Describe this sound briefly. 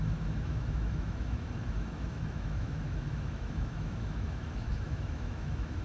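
Steady low rumble of outdoor background noise.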